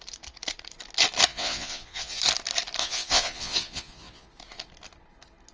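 A foil trading-card pack wrapper being torn open and crinkled by hand. The crackling is loudest from about a half to three and a half seconds in, then softer.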